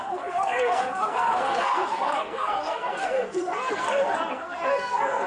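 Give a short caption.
Many voices talking over one another in a busy crowd, with no single clear speaker, picked up on a body-worn camera.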